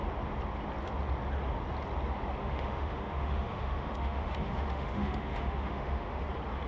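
Steady rush of fast-flowing river water, with wind rumbling on the microphone.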